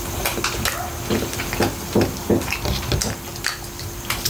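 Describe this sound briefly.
Close-miked chewing and lip-smacking of a person eating grilled chicken: a constant, irregular run of small wet clicks and smacks.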